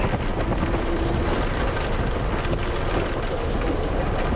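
Loud steady vehicle rumble with wind buffeting the microphone, typical of riding in a bus on the highway.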